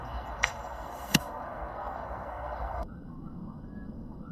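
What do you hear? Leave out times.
EK Blade 175 lb crossbow being shot: three sharp snaps.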